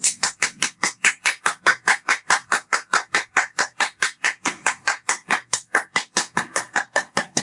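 Hand clapping in a steady, even rhythm of about five claps a second, given as applause. The claps stop about a second before the end.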